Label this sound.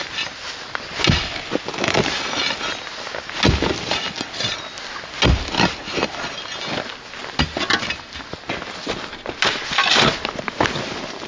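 knocking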